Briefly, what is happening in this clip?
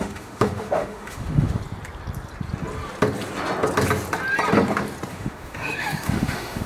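Water sloshing and splashing in a metal tub as a brown bear moves about in it and handles a garden hose, in irregular bursts.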